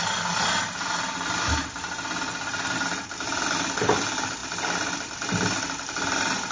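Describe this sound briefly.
Hand-operated chain hoist being worked: the chains run through the block with a rapid, steady metallic clatter.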